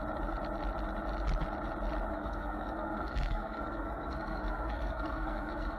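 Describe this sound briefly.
Riding noise from a Hiboy S2 Pro electric scooter on the move.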